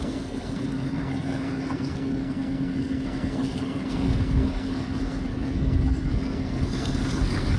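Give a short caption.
Boat engine running with a steady drone, over a haze of wind and water noise.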